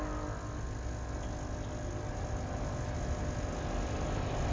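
Gemilai CRM 3018 espresso machine's pump running steadily, pushing water through the group head on its programmed single-espresso shot after pre-infusion.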